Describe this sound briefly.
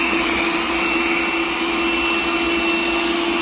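Robot vacuum cleaner running: a steady whir with a constant low hum and a thin high whine over it.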